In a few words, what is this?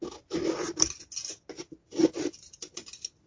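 knife chopping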